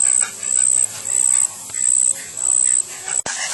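An elderly dog whimpering faintly, against a high-pitched chirp pulsing a little under twice a second that stops abruptly near the end.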